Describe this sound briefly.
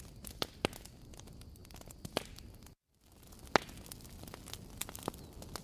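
Fire crackling: irregular sharp pops and snaps over a low steady rumble.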